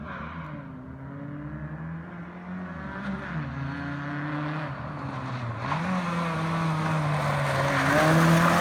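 Opel Corsa rally car's 2.0-litre C20NE four-cylinder engine revving hard as it approaches, growing steadily louder. The engine note drops twice, about three and five and a half seconds in, then climbs again.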